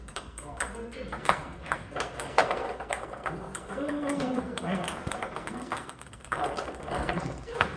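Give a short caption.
Table tennis balls being hit and bouncing in a fast multiball drill.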